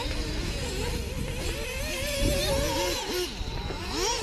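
Several radio-controlled off-road racing cars' motors revving up and down as they race, their pitches rising and falling and overlapping.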